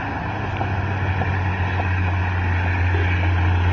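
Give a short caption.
Steady low engine hum that holds unchanged throughout, with wind buffeting the microphone.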